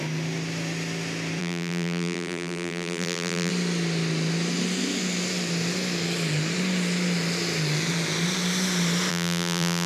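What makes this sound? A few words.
tractor engine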